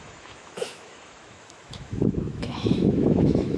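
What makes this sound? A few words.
wind noise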